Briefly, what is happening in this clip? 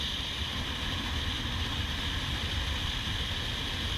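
Freefall wind rushing over a skydiving camera's microphone: a loud, steady rumble and hiss. It opens at the jump plane's open door.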